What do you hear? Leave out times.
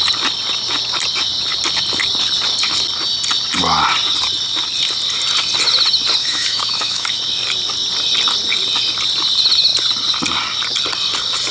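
A steady chorus of night insects chirping in a pulsing rhythm, with close-up chewing of kimchi and pork and light clicks of chopsticks on dishes.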